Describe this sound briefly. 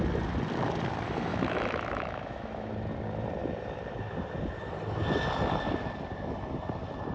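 Bell 412EPi twin-turbine helicopter hovering close by: heavy rotor chop with a steady turbine whine above it. Late in the stretch the deep rotor thud drops away and the sound grows fainter as the helicopter flies off.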